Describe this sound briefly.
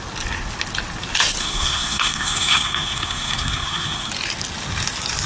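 Small wood fire crackling inside a folding steel camp stove, with a few sharp pops and a faint sizzle from the pan on top.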